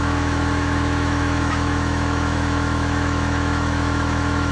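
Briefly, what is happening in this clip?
Steady hum of a motor running at a constant speed, with no change in pitch or level.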